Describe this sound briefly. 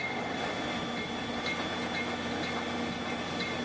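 Wheel loader running with its REMU WL 450 screening bucket screening wood mulch: a steady mechanical hum of engine and hydraulics, with a constant fine rattle as the material is shaken through the screen.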